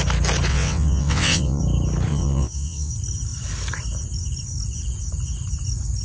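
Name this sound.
insects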